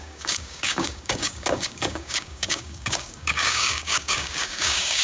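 A wooden stick scrapes and knocks through thick wet grout in a plastic bucket, making an uneven run of sharp clicks and scrapes. In the last two seconds there is a longer, continuous scrape.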